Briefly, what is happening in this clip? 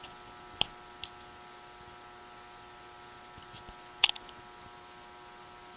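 A handful of light, scattered clicks and taps over a steady faint electrical hum.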